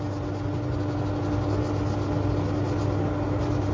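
Wood lathe running steadily with a constant hum while 120-grit sandpaper rubs against the spinning oak handle, sanding out a tool-mark ring.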